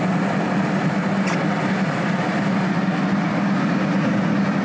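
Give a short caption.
Airliner cabin noise in flight: the steady, unbroken drone of the engines and rushing air heard from inside the cabin.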